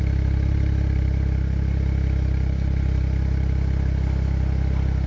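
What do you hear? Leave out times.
BMW 135i's N54 twin-turbo inline-six, breathing through N55 midpipes, idling steadily at the exhaust tips.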